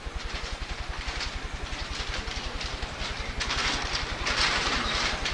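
A steady, evenly pulsing low hum under a hiss-like rustling noise that grows louder about four seconds in and then fades; no voices.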